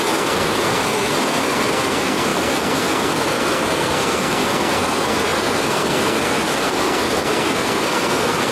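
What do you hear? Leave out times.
Muddy floodwater cascading over a low drop, a steady, unbroken rush of churning water.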